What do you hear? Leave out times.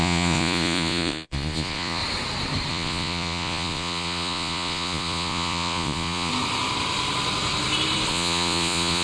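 Diesel engines of heavy dump trucks (Kenworth and Western Star) driving past one after another in city traffic.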